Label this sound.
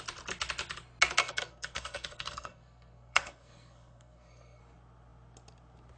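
keyboard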